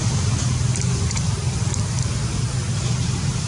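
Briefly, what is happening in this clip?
A steady low motor hum, like an engine running, under a constant high hiss, with a few faint clicks.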